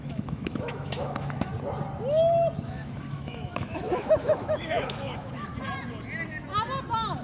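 Tennis balls being struck by rackets and bouncing on a hard court: scattered sharp knocks every second or so. Voices call out between the hits a few times.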